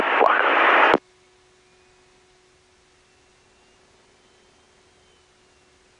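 The last second of an aircraft radio call, a thin, narrow voice cut off by a sharp click as the transmission ends. After it comes near silence with only a faint steady hum on the headset audio feed.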